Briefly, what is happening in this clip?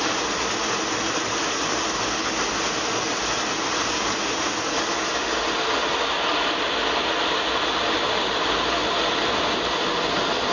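Steady rush of airflow and jet engine noise from an A-10 Thunderbolt II in flight, picked up by a camera mounted outside the cockpit.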